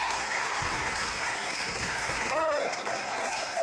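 Badminton play in a large hall: a racket strike on the shuttlecock about a second in, then several short, sliding shoe squeaks on the court floor, over a steady din of voices from the surrounding courts.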